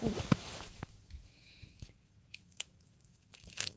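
Clear plastic bag of small candies handled close to the microphone: crinkling with a few sharp clicks scattered through it.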